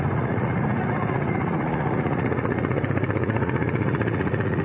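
Boat engine running steadily with a fast, even pulsing beat.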